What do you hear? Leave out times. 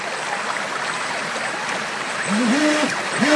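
Rushing water of a storm-swollen creek.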